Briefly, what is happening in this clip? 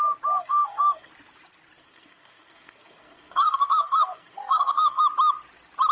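Zebra dove (perkutut) singing: loud bouts of rapid staccato cooing notes, some long rattling runs of a dozen or more quick notes.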